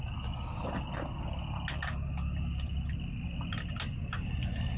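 Scattered sharp light clicks and taps, a few each second, over a steady low rumble and a faint continuous high trill. No air impact wrench is running.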